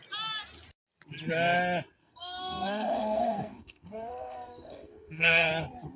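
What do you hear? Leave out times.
A flock of sheep bleating: about six wavering calls from several animals, one after another.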